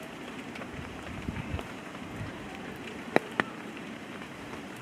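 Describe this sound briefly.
Steady rain with irregular sharp taps of drops striking a nearby hard surface.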